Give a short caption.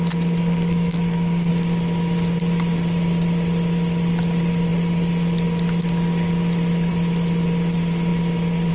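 Small sharp clicks and taps from a screwdriver and small parts being handled as screws are driven back into a partly reassembled Contax G1 camera body.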